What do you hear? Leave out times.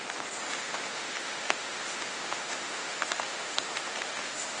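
Steady hiss of water.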